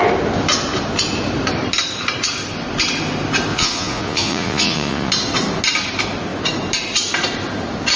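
A wrench tightening the nut on a steel traffic-light bracket clamped to a pole: a string of sharp metallic clicks, about two a second and unevenly spaced.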